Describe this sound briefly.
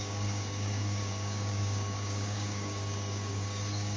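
Small outboard motor on a fishing skiff running at a steady speed, a constant drone that holds one pitch, over the hiss of water rushing past the hull.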